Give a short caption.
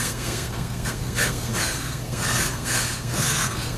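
Graphite pencil drawing on paper: faint, repeated short scratching strokes.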